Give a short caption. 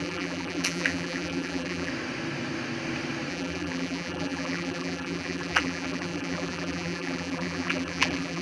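Steady mechanical hum and hiss, with a few light clicks of a metal ladle against the pan.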